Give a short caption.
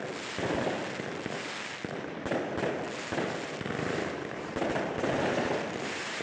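Fireworks going off without pause: overlapping bangs and crackles from aerial shells and rockets launched from the street.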